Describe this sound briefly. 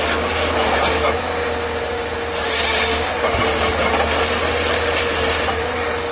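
John Deere wheeled forest harvester at work: its diesel engine and hydraulics run with a steady whine.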